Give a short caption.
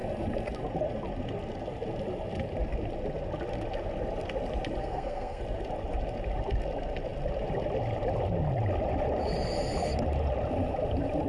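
Underwater sound through a camera housing.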